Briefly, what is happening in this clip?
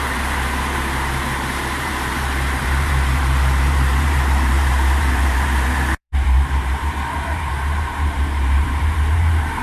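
Diesel engines of a KiHa 40-series railcar train running, a steady low drone that grows louder and more uneven as the train pulls away.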